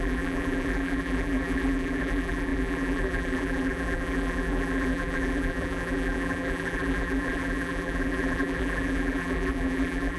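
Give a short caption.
Electric motor and pusher propeller of a TBS Caipirinha FPV flying wing, heard from the onboard camera.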